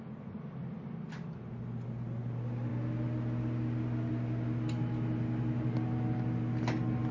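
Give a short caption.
Electrical hum of laboratory machinery.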